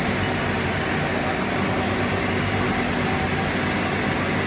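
Electric drum roaster running while a batch of roasted wheat bran is unloaded, the bran pouring from its discharge chute into a steel basin. A steady, even rushing noise over a low machine hum.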